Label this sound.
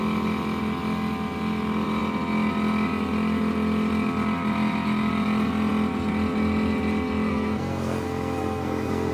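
brush cutter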